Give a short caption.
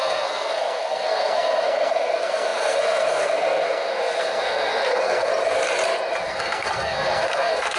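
Radio-controlled model Volvo wheel loader running with a steady mechanical hum from its drive and hydraulics. Its steel bucket scrapes and clatters against rock and gravel, with scattered knocks.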